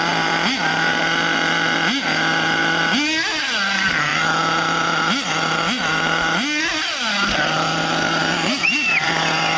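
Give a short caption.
HPI Savage X 4.6 nitro RC monster truck's small two-stroke glow engine, idling steadily between repeated short revs as the truck is driven.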